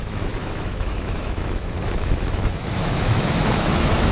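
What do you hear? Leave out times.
Airflow rushing over the microphone of a camera riding on an E-flite Apprentice electric RC trainer plane in flight, with the motor and propeller humming underneath.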